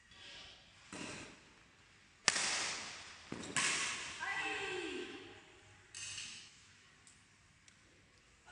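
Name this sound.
badminton racket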